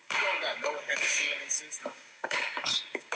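A basketball bouncing on an indoor gym court: several separate, irregularly spaced thuds.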